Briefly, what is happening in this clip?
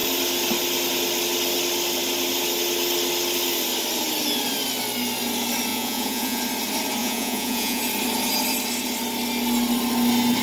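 Electric table saw running with no load on the blade, a steady machine whine.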